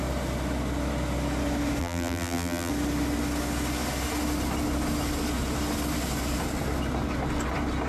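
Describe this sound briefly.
Hyundai hydraulic excavator heard from its cab.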